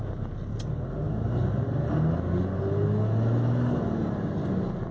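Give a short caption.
Car engine heard from inside the cabin, its pitch rising and falling again and again as the car speeds up and eases off in slow stop-and-go traffic, over steady road noise.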